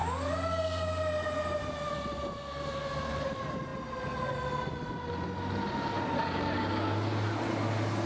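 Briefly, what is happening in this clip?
Fire apparatus pulling out with their engines running, and emergency sirens wailing over them: each wail shoots up in pitch and slides slowly back down.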